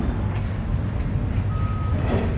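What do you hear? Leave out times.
Baldwin S12 diesel switcher locomotive running with a steady low rumble as it shoves a cut of boxcars.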